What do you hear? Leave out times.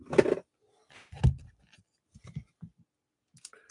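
Trading cards being handled and laid down on a cloth-covered table: scattered light taps, slides and rustles at an irregular pace.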